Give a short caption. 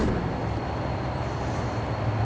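The driver's door of a 1970 Plymouth Superbird being opened.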